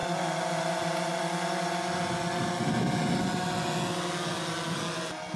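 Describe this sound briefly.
DJI Phantom quadcopter's propellers and motors humming steadily in a hover, several steady pitches at once.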